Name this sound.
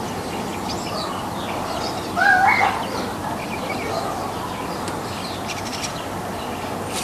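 animal call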